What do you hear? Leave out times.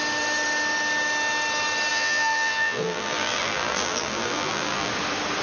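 CNC router spindle milling a curved cut into a wooden door panel: a steady whine with higher overtones over the hiss of cutting.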